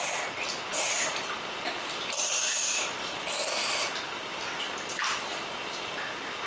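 A baby's short, noisy breaths and snorts while he sucks water from a bottle's high-flow nipple, about six puffs, the longest near the middle.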